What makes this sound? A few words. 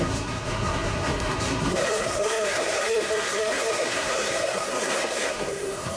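train whistle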